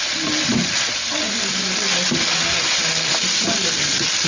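Ground beef, onion and diced bell peppers sizzling in a stone-coated frying pan as a wooden spoon stirs them, with the spoon scraping the pan now and then.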